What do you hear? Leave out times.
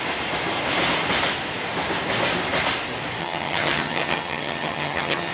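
A long JR Freight container train running through at speed.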